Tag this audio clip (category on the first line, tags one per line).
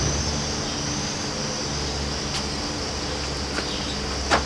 Soundscapes > Urban
Hypercardioid
FR-AV2
July
field-recording
Single-mic-mono
Tascam
bell
Aude
MKE600
ambience
11260
church
ringing
2025
Sennheiser
ding
Juillet
Shotgun-mic
Esperaza
outdoor
Shotgun-microphone
MKE-600
church-bell
dong